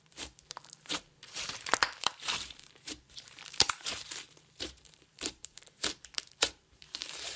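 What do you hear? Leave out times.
Hands squishing, stretching and folding sticky pink slime with beads mixed in.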